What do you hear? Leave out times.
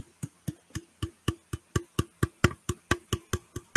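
Carbonated soda poured from a 12-ounce aluminium can into a plastic cup close to the microphone.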